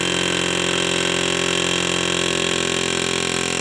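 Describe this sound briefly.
Pneumatic air chisel (air hammer) hammering rapidly and steadily, driving the pinion out of a rear differential housing.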